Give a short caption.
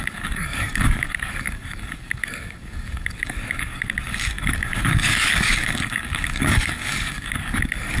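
Skis running through deep powder snow, a steady muffled rush with wind on the action camera's microphone, broken by many small knocks and clicks.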